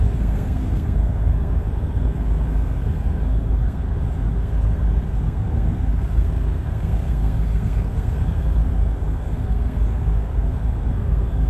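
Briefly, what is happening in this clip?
Tugboat's diesel engine running steadily underway, a constant low drone with a haze of wind and water noise over it.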